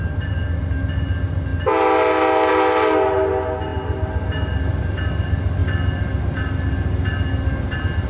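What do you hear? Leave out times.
Diesel locomotive air horn sounding a short blast.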